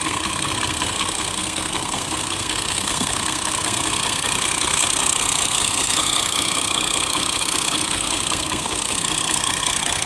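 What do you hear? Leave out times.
Fiat 480 tractor engine running steadily at an even speed.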